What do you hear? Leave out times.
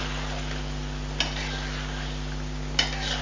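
A metal spatula stirring chicken and beaten yogurt in a steel karahi, with a few light scrapes and clinks against the pan, as the yogurt is worked in to be fried down.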